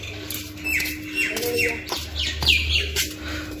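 Birds chirping: short, falling chirps in quick runs, about a second in and again near three seconds.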